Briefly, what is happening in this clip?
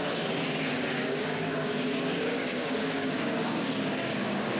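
A field of 410 winged sprint cars racing on a dirt oval, several V8 engines running at once. Their pitches keep rising and falling as the cars go through the turns and down the straights.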